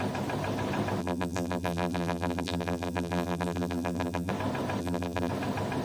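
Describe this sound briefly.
Two LG direct-drive front-loading washing machines running together, a steady motor hum and whine with an even, fast rhythm from the turning drums.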